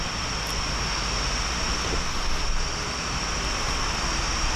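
Gusty wind buffeting the microphone as an uneven low rumble that swells a couple of seconds in, with a steady high chirring of night insects.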